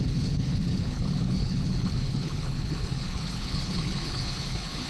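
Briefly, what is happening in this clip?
Steady low rumble of a car's engine and road noise heard from inside the moving car's cabin.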